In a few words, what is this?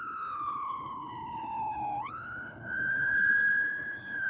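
siren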